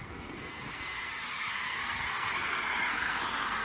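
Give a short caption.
A car driving past on the road beside the dyke.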